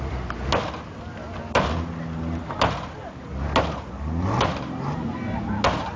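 Sledgehammer blows on the sheet-metal body of a wrecked car: six heavy metallic strikes, about one a second.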